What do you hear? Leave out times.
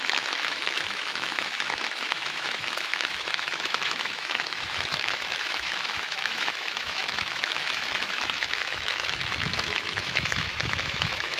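Steady rain falling, an even hiss with no break.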